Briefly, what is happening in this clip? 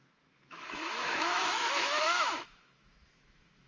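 Battery electric chainsaw cutting into a hemlock trunk in three bursts.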